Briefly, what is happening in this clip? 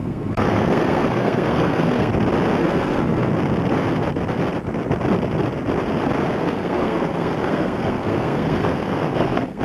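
Heavy storm surf of six- to seven-metre waves breaking close to shore, a steady rushing roar with strong wind buffeting the microphone.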